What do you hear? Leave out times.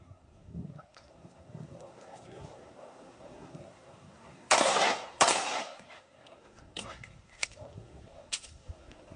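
Heckler & Koch P2000 pistol firing single shots at a practical-shooting stage. There are about fifteen sharp reports.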